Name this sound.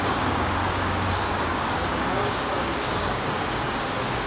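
ambient noise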